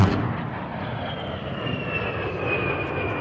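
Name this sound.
aircraft cannon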